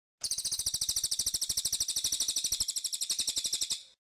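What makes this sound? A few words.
treepie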